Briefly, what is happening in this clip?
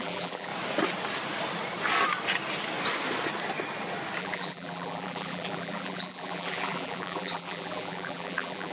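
Insects calling in a steady high buzz.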